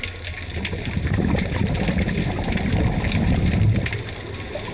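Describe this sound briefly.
Scuba regulator breathing heard underwater.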